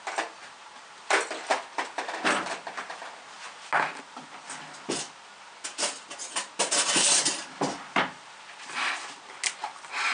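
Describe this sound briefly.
Kitchen handling sounds: a string of clinks, knocks and taps as containers and a plastic lid are handled and set down on a countertop.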